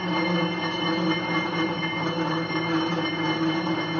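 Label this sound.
exercise bike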